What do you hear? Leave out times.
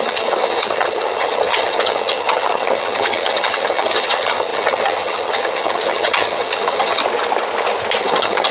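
Wood logs burning in an open fireplace.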